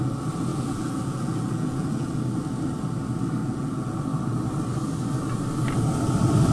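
Steady low rumble and faint hiss of fish fillets sizzling on a hot Traeger pellet grill, with a thin steady hum underneath. A light click about five and a half seconds in.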